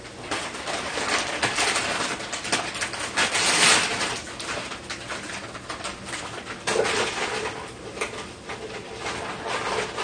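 Plastic packaging crinkling and rustling in irregular bursts as packets of fresh udon noodles are handled, starting about half a second in and loudest about three and a half seconds in.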